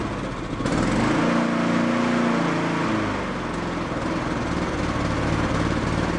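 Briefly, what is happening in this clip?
Honda Harmony 216 lawn mower's small single-cylinder engine running just after starting.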